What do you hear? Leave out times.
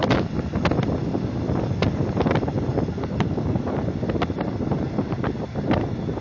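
Wind buffeting the microphone and the running noise of a moving train, heard from an open carriage window, with scattered light clicks.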